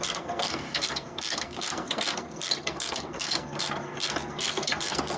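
Hand ratchet wrench clicking in quick runs as loosened nuts and bolts on a Sportster ironhead's top end are backed off.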